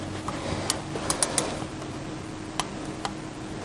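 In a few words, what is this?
spoke wrench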